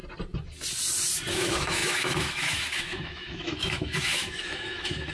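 Rustling and rubbing handling noise, loudest in the first half, with a few light knocks later on.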